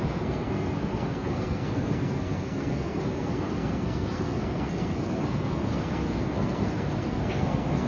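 Steady low rumble of city background noise, with no single sound standing out.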